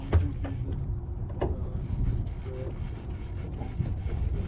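Heavy conventional fishing reel being cranked under load, its gears grinding and clicking, over a steady low rumble.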